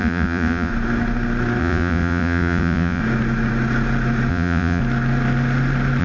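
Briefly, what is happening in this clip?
Sports race car's engine at high revs, heard from the open cockpit.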